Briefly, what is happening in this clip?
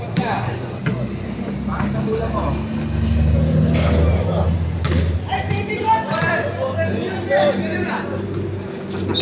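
A basketball bouncing on an outdoor hard court, heard as scattered sharp knocks, amid background chatter from players and spectators.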